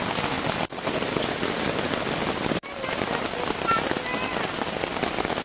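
Steady rain falling, an even hiss that drops out briefly three times.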